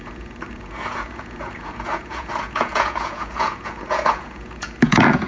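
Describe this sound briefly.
Scissors snipping through a cardboard frozen-meal box.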